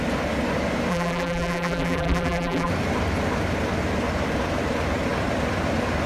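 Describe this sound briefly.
Class 33 diesel locomotive's Sulzer eight-cylinder engine running, heard from inside the cab.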